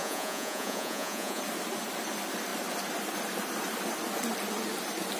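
Steady rush of a shallow rocky forest stream, water running over and between stones.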